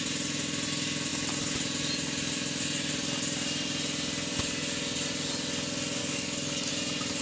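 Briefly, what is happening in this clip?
Steady droning hum of a machine running, with a few short light clicks and knocks scattered through it.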